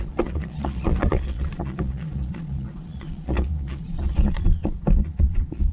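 Scattered knocks and clicks on a fishing kayak's hull, over the low, steady hum of an electric trolling motor that fades out about halfway through.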